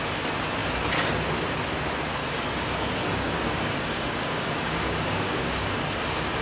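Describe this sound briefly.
Steady mechanical noise of a ceiling-fan stator coil-winding machine running.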